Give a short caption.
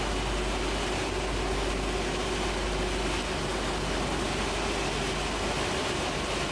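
Machinery of a dog food production line running: a steady mechanical drone from its electric motors and drives, with a constant hum.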